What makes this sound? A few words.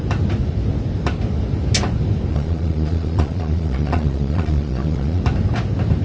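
ductwork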